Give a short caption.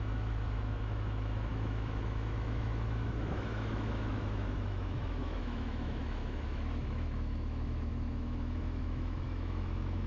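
BMW R 1250 GS Adventure's boxer twin engine running steadily on the move, recorded onboard, its note rising and falling gently with the throttle through the bends.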